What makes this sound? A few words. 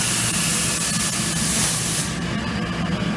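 power tool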